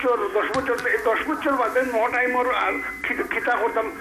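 Speech only: a caller talking without pause over a telephone line, the voice thin and cut off above the middle range.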